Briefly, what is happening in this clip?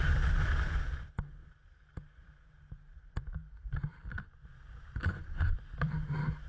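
Wind rushing over an action camera and skis running on snow, in loud stretches broken by quieter gaps dotted with sharp clicks and knocks.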